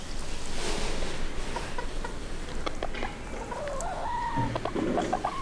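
Crested chicken making a string of drawn-out calls from about three and a half seconds in, the first rising in pitch and the last held longest.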